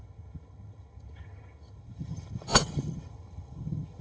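Srixon ZX5 Mk II driver striking a golf ball off the tee: one sharp crack about three-quarters of the way through. The ball is caught slightly off the toe.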